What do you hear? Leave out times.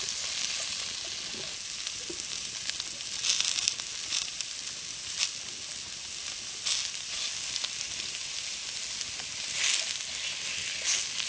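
Onions and carrots sizzling steadily in hot fat in a cast-iron Dutch oven, with short crackles and scrapes as they are stirred now and then.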